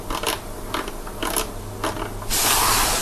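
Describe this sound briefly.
Plastic stylus tapping and sliding on an oscilloscope's touchscreen.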